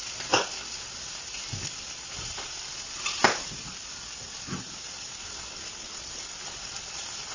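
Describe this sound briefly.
Egg frying in a frying pan, a steady sizzle, with a few short taps and scrapes of a spatula against the pan.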